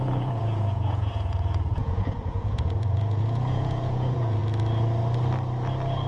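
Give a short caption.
UTV engine running at crawling speed over rock, its pitch rising and falling in slow waves with the throttle. Scattered knocks and clatter come from the vehicle working over the rough ground.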